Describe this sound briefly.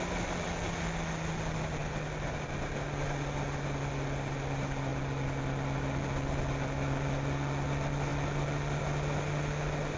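Honda CBR sportbike engine running at steady cruising revs from an onboard camera, with wind rushing over the microphone.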